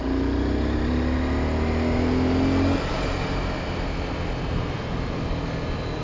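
Honda CBR250R's single-cylinder engine pulling under throttle, its pitch rising slowly for about three seconds, then the throttle closes and it settles to a lower, steady run under the rush of wind.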